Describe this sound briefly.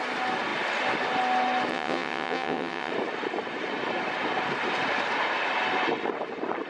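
Diesel locomotive hauling a long passenger express train past, with a steady running rumble.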